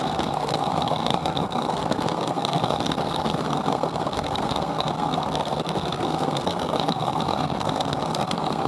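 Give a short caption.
Metal lathe running steadily at speed, its chuck spinning while a small valve part is turned, with a steady whine throughout.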